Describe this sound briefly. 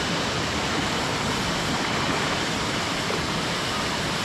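Waterfall rushing close by: a steady, loud, even wash of falling water with no breaks.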